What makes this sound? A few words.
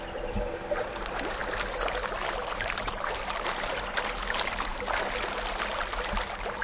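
fish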